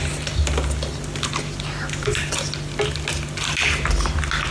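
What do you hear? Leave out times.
Foil and paper toy packaging being unwrapped and handled.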